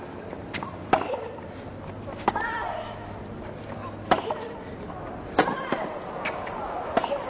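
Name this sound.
tennis ball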